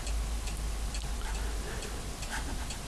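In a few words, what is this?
ticking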